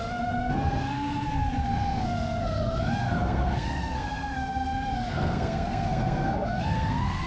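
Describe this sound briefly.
FPV drone's brushless motors and propellers whining loudly, the pitch sweeping up and down with the throttle.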